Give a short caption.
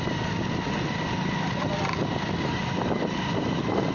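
Motorcycle engine running steadily while riding along, mixed with wind and road noise on the microphone, with a faint steady whine.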